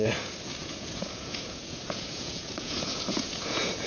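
Plastic garden chair coated in silicone burning: a steady sizzling hiss with scattered sharp crackles and pops.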